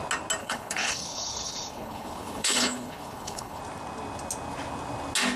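Small socket wrench clicking and clinking on the carburetor mounting bolts of a Briggs & Stratton sideshaft engine as the bolts are undone: a few quick light clicks, then two louder clanks about three seconds apart.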